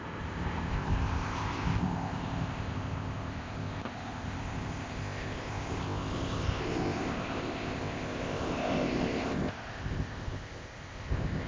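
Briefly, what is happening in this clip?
Road traffic on a city street: cars passing, the noise swelling and fading several times.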